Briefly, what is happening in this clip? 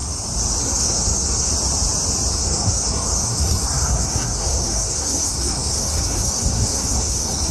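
Dense, steady chorus of cicadas.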